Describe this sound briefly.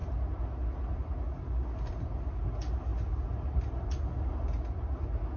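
Inside a moving passenger train carriage: the steady low rumble of the train running on the rails. Several sharp clicks cut through it.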